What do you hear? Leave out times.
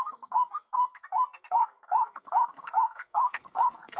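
White-breasted waterhen calling.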